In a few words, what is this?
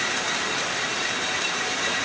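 background noise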